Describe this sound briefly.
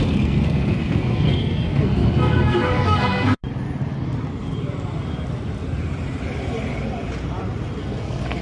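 Busy street traffic.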